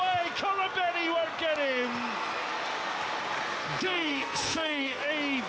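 Excited male TV commentary calling a try, over the steady noise of a stadium crowd that comes through alone for about a second and a half midway.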